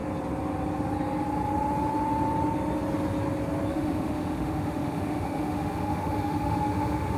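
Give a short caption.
Two front-loading washing machines, an AEG Öko-Lavamat and a Whirlpool FSCR70420, running on a rinse-and-spin cycle. A steady motor whine carries higher tones that waver and rise, and the sound grows gradually louder as the drums speed up.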